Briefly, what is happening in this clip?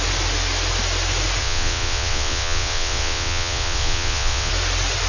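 Loud, steady static hiss with a low electrical hum underneath, the noise of the camera's audio feed, covering any sound from the room.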